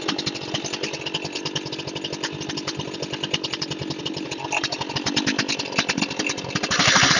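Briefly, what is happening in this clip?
Two-stroke chainsaw running with a rapid, slightly uneven firing pulse, the chain working into a wooden board to carve letters.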